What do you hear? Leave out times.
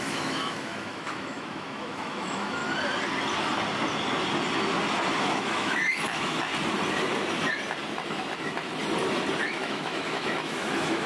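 A New York City Subway train of R62A cars running past on the rails, with steady rumble and rapid clicking of wheels over rail joints.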